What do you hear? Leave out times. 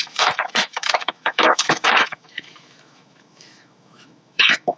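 Handling noise from a hardcover picture book and hands.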